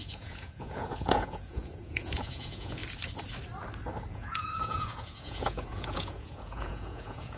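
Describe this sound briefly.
Okra leaves and stems rustling and brushing against the microphone as pods are picked by hand, with scattered sharp clicks.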